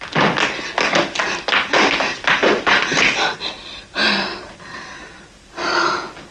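A rapid flurry of fist blows thudding on a man's back, which stops about three and a half seconds in. Then come a few heavy, gasping breaths from the exhausted woman who was striking him.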